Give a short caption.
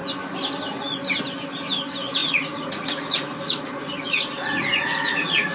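A crowded flock of chicks peeping without pause, many short high cheeps overlapping.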